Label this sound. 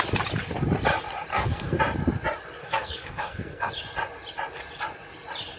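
dog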